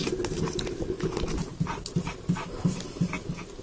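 A round hand-held stone rocked and rubbed on a flat stone slab, crushing chillies and tomatoes into a wet chutney. After a few scattered clicks, the strokes settle into a steady rhythm of about three a second.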